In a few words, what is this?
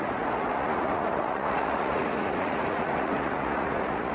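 traffic noise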